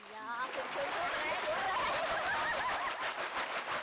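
Water from a hose splashing onto a basket of snails as hands stir and rinse them, rising to a loud, steady splash about a second in. Several voices chatter over it.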